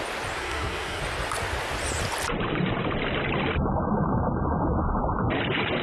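Stream water flowing steadily around the wading angler, growing louder from about halfway through.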